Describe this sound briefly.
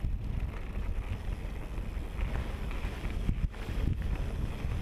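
Wind rushing over a bike-mounted action camera's microphone during a fast mountain-bike descent, a steady low rumble, mixed with tyres crunching over loose gravel and a few sharp knocks from the bike on rough ground.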